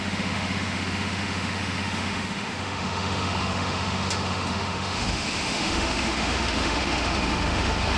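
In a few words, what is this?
tractor engine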